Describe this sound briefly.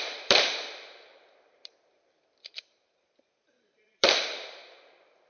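Shotgun shots in irregular strings, about fifteen loud sharp reports each trailing off in an echo, with two fainter pops after the first.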